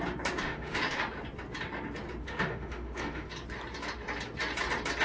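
Flexible metal conduit being worked into the fitting on an electric heater's wiring box: a run of small, irregular metallic clicks and scrapes.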